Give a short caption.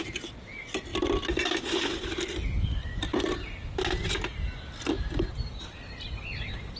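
Birds chirping repeatedly.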